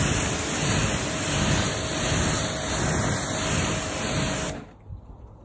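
Water jet spraying onto a car's painted panels: a steady, loud hiss that cuts off suddenly about four and a half seconds in. It leaves faint dripping and trickling as water runs off the paint.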